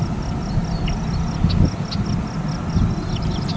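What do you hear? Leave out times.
Outdoor field ambience.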